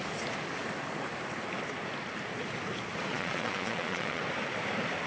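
Steady, even noise of sea surf and wind.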